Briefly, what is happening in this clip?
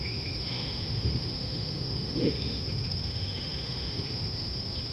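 Steady high-pitched insect chorus of crickets or similar insects.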